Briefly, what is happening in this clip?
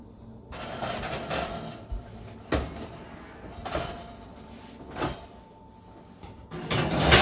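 An oven door being opened and shut while a pizza pan is slid in: scattered knocks and clanks.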